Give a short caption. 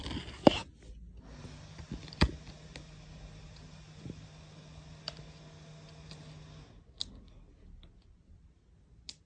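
Handling noise from a phone and a glossy paper sticker album.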